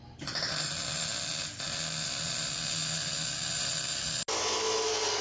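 Welding arc crackling and hissing as steel box section is tack-welded to the car's rear chassis. It starts about half a second in, with a brief break near two seconds. About four and a half seconds in the sound cuts abruptly to a different steady machine noise with a tone in it.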